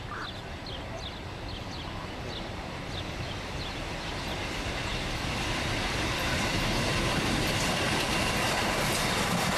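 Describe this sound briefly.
Budd Silverliner II electric multiple-unit train approaching and passing at speed.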